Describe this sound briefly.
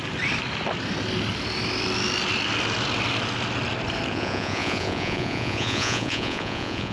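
Maverick DOHA RC truck with a Hobbywing 2435 4500KV brushless motor, driven around on asphalt on a 2S battery: the motor's whine rises and falls in pitch as the throttle changes, over steady tyre and outdoor noise. Now and then there is a sharp click.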